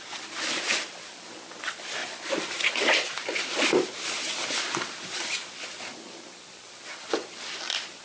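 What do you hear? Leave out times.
A ferret scrabbling and rolling about inside a fabric suitcase: irregular rustling and scratching of the nylon lining and mesh pocket, with several louder scuffles.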